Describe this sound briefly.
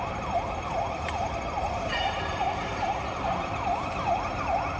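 Emergency vehicle siren.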